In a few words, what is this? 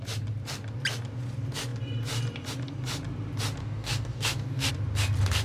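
spray bottle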